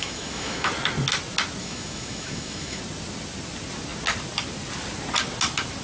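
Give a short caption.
Small screwdriver working the screws of an Acer laptop's plastic bottom cover.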